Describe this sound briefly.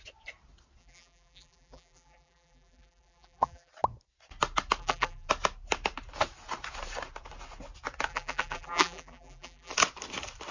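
Plastic snack wrappers and a foil lid being torn open and crinkled by hand, in runs of dense crackling.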